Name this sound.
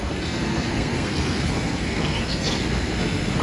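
river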